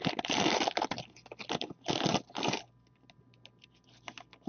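Gold foil trading-card pack being torn open and crumpled: a run of crinkling, crackling bursts over the first three seconds, then only a few faint ticks.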